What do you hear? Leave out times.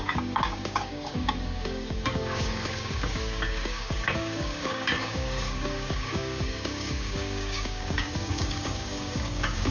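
Chopped onions sizzling in hot olive oil in a stainless steel pressure cooker pot while a wooden spoon stirs them, scraping and tapping against the pot.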